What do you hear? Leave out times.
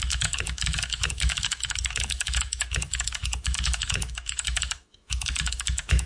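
Typing on a Royal Kludge RK84 mechanical keyboard fitted with NovelKeys Sherbet clicky switches: fast, continuous keystrokes with a higher-pitched click, in runs broken by several brief pauses.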